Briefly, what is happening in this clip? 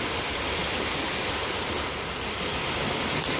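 Surf washing on a sandy beach with wind buffeting the microphone, a steady rush of noise.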